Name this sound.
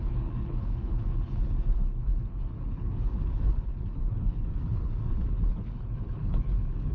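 car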